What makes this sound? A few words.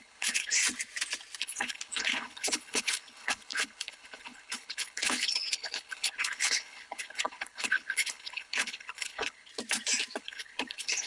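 hand work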